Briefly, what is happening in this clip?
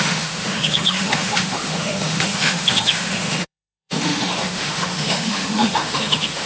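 Ducklings peeping.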